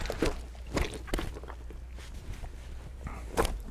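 Landing net with a landed carp being handled on the seat box: scattered light knocks and clicks over soft rustling of the net mesh.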